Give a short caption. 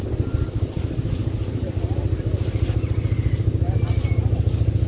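A steady low engine drone, with faint voices in the background.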